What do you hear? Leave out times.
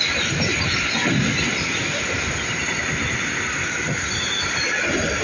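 Freight train of covered hood wagons rolling past at close range: a steady rumble of wheels on rail, swelling as each wagon's bogies go by.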